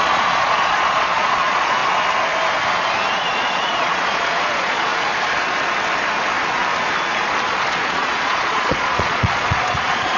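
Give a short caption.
Large arena audience applauding steadily, with occasional cheers rising above the clapping.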